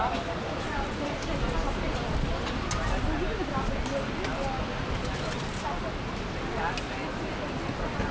Lubiatowo, restaurants near beach entrance - fish restaurants
visiting the decks of three fish restaurants in Lubiatowo. lots of people having their meals, ordering, pondering what to eat.